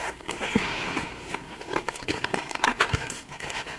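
Packaging rustling and crinkling softly as a RAM kit's retail box is opened, followed by a few light clicks and taps.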